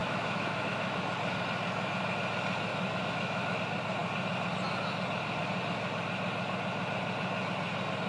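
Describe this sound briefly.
Leopard 2SG main battle tank's V12 diesel engine idling steadily, with a steady high whine over the low engine note.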